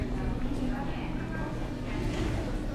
cedynia, osinów dolny: market hall - the city, the country & me: soundwalk through market hall
binaural soundwalk through market hall with numerous shops, cafes etc.
the city, the country & me: may 10, 2014
Poland, 10 May 2014